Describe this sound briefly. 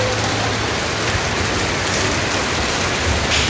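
Steady rain falling.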